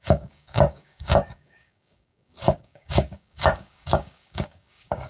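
Knife chopping food on a cutting board in slow single strokes: three strikes, a short pause, then six more at about two a second.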